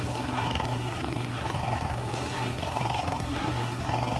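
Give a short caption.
Bombay kitten purring steadily as it is held and stroked.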